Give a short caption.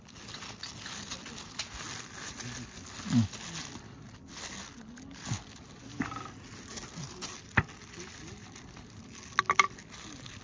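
Scattered light clicks, knocks and crinkling rustles of objects being handled, over a quiet background.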